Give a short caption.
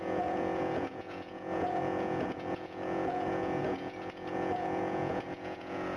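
Screw counting and packaging machine running: a steady mechanical hum with many short clicks and knocks from the working cycle.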